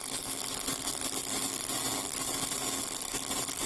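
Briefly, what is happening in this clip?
Flux-cored arc welding a fill pass on steel pipe, run at about 26 volts: the arc makes a steady crackling hiss.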